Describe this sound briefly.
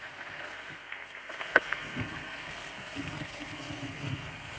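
Audience applause through the hiss and crackle of an old television recording, with faint held notes from an orchestra.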